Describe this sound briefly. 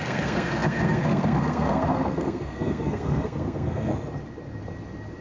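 A vehicle driving on a snow-covered road.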